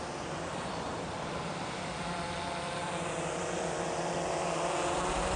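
DJI Phantom quadcopter's propellers whirring as it runs up and lifts off, a steady hum that grows louder.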